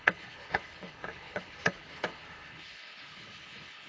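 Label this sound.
insects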